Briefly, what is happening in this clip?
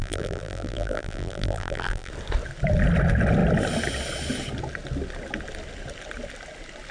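A scuba diver breathing through a regulator, heard underwater.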